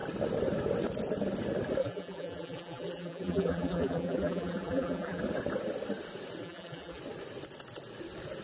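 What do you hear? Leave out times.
Scuba diver breathing underwater through a regulator.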